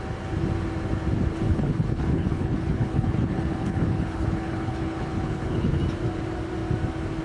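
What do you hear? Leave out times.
Heavy diesel construction machinery running with a steady engine hum.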